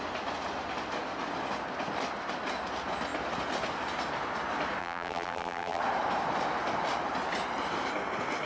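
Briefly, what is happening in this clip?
MBTA commuter rail passenger coaches rolling past over yard trackwork: a steady rumble of wheels on rail with rapid clickety-clack over the joints and switches. Faint high wheel squeal comes and goes.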